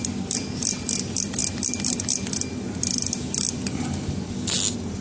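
Shimano Ultegra spinning reel's drag clicker ticking in irregular quick runs as the spool is turned by hand. The clicks are not loud enough to the owner, who blames the clicker's spring for being too soft.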